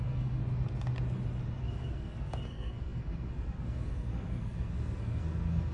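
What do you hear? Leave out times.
Street traffic.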